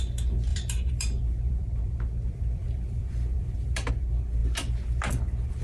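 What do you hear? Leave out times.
Clothes hangers clicking and scraping on a metal clothing rail as garments are pulled and handled.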